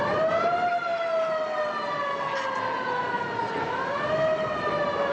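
A vehicle siren wailing. Its pitch rises over the first second, falls slowly, then rises and falls again about four seconds in.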